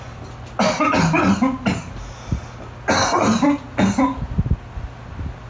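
A person coughing in two loud fits, about half a second in and again about two and a half seconds in, over the steady hum and airflow of an Arno Ultra Silence Force fan running.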